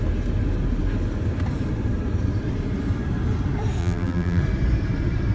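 Jeep driving along, its engine and tyre rumble steady as heard from inside the cab.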